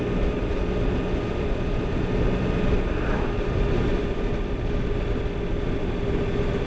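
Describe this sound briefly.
Steady engine drone with road and wind noise from a vehicle cruising at an even speed, the pitch holding level throughout.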